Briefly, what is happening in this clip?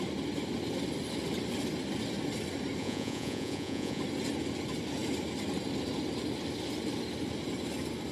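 Kubota DC-95 rice combine harvester's diesel engine running steadily under load, with the clatter of its tracks and cutting mechanism.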